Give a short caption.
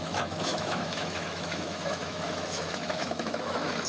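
Hitachi hydraulic excavator's diesel engine running steadily under working load as it digs and swings, with scattered sharp knocks.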